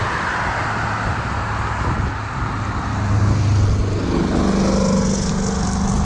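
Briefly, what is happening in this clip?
Road traffic, cars passing on a busy waterfront road.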